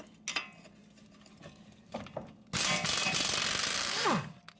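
Impact wrench hammering the nut off the lower strut-to-knuckle bolt of a Subaru Outback's front suspension: one loud rattling burst of about a second and a half, ending as the motor spins down. A few light clicks of the socket and a wrench being fitted come first.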